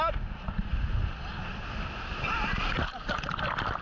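Surf washing and churning around a camera held low in the shallows, with wind rumbling on the microphone. A short shriek sliding down in pitch comes right at the start, and excited voices with laughter and a sharp slap, loudest about three seconds in, fill the last second and a half.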